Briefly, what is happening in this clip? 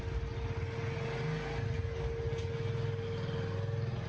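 A small engine running steadily, with a fast low pulsing and a constant hum.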